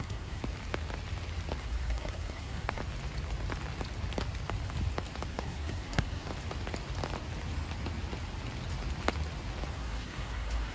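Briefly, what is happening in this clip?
Steady rain falling, with many sharp drop ticks scattered through an even hiss over a low rumble.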